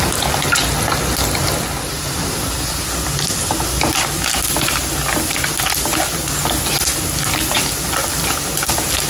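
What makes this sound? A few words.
frying oil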